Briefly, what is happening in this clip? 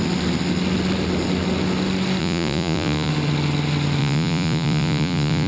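Electric motors and propellers of a small radio-controlled FPV aircraft, heard through its onboard camera, running continuously with a thin high whine. Their pitch rises and falls as the throttle changes, with wind rushing past the microphone.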